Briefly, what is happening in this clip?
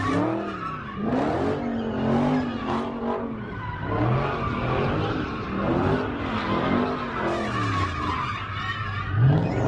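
Dodge Charger doing donuts: the engine revs up and down again and again.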